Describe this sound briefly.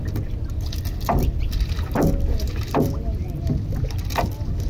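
Irregular sharp taps and rustles of a cast net being handled and small fish picked out of it onto a plastic sheet in a wooden boat.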